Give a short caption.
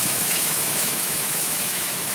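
Heavy cyclone rain falling steadily onto waterlogged ground and trees, an even, unbroken hiss.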